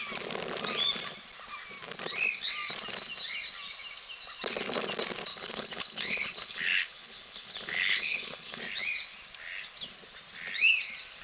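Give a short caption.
Guinea pig squeaking: many short, high, rising-and-falling chirps, scattered irregularly.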